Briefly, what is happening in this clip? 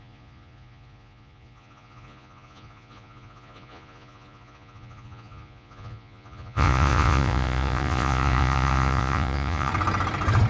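Farm tractor's diesel engine running as the tractor drives across a ploughed field, heard from the driver's seat.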